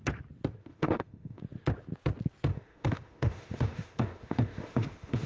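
Footsteps across an asphalt-shingle roof: a brisk, even run of knocks, about two and a half steps a second.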